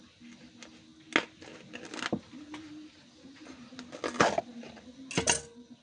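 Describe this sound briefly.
Knife cutting and tearing the tough, fibrous outer sheaths off a fresh bamboo shoot: a handful of sharp scraping rips at irregular intervals.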